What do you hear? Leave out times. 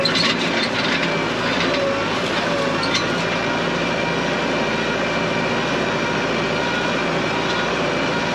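Tractor engine running steadily while the tractor is driven, with clanks and rattles from the loader and frame.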